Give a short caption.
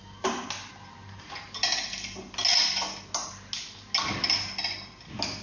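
Gloved hands working on parts inside an opened laser machine's cabinet.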